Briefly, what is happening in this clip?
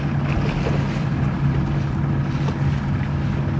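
A steady, low motor hum, with light wind noise on the microphone.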